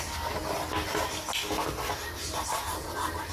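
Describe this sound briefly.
Hobby covering iron sliding over heat-shrink plastic film on a model airplane cowling: faint rubbing and scratching with a few light clicks.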